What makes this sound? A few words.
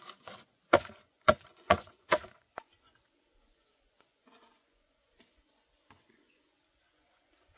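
chopping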